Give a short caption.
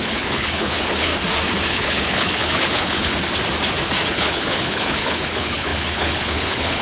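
Freight train of covered hopper cars rolling past: a steady noise of steel wheels on rail, with faint clicks of the wheels over the rail joints.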